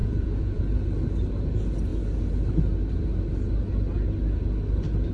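Steady low rumble inside the upper deck of a double-decker bus standing with its engine running.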